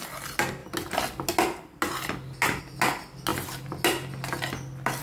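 Slotted metal spatula scraping and stirring thick banana-and-jaggery halwa in a stainless steel pot, about two strokes a second, with a steady low hum behind. The halwa is being stirred until it thickens and comes away from the sides of the pot.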